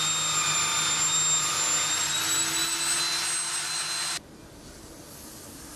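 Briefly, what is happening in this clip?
A small rotary tool with a polishing bit running against a metal toy-truck grille.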